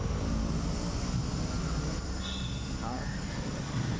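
Steady loud rumble of road traffic, with indistinct voices mixed in and a brief high tone about halfway through.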